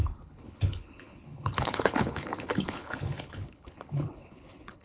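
Plastic sweet packet crinkling and rustling as gummy sweets are tipped out into a hand, faint, with scattered small clicks, busiest around two to three seconds in.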